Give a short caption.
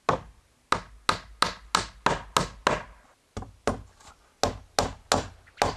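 Hammer driving nails into wooden roof planks.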